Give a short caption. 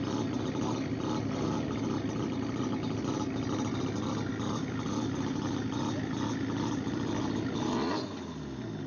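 Old car's engine idling with a lumpy, evenly pulsing exhaust.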